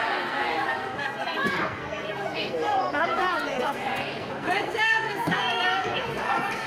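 Many overlapping voices of spectators and players chattering and calling out across a school gymnasium, with a few short thuds mixed in.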